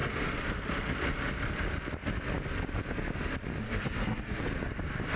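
Motorcycle running at road speed on the move, its engine mixed with steady wind rush over the onboard microphone.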